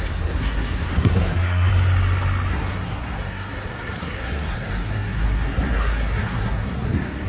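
A heavy road vehicle passing on a snowy street. Its low engine rumble swells to its loudest about one and a half seconds in and then eases off, with a short knock about a second in.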